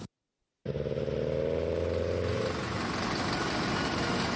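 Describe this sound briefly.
Street noise with a vehicle engine running.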